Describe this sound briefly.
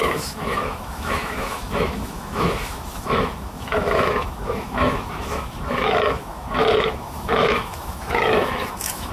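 Fallow deer bucks grunting in the rut.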